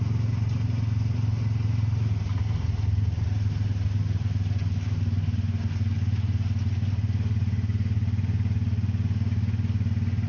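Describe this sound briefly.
Small motorcycle engine running steadily under way, heard from on board, over a steady hiss of rain and wet-road noise.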